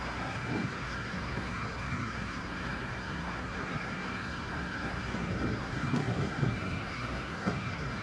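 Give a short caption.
Steady flight-deck jet engine noise: a constant rushing hum with a high steady whine over it.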